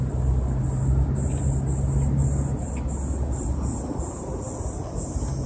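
Cicadas buzzing in a high drone that breaks into an even pulsing of about two to three beats a second, over a low steady hum that fades out about two and a half seconds in.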